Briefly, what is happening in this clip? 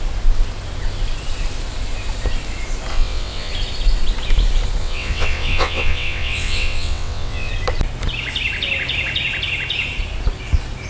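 Outdoor ambience.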